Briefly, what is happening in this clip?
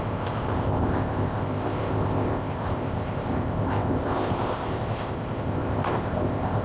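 A boat's engine running with a low, steady hum under wind and water noise, heard from on board.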